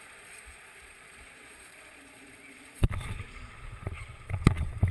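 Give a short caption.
A steady low hiss of open-air background noise.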